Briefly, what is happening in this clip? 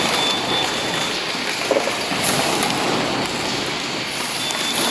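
Paper-PE laminated centre-seal bag-making machine running: a steady dense mechanical clatter.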